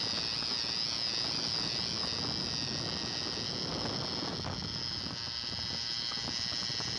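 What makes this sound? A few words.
auto rickshaw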